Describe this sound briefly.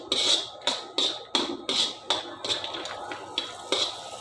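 A steel spoon scrapes and clinks against a metal kadhai (Indian wok) as chopped cashews and almonds are stirred, frying in butter and oil with a light sizzle underneath.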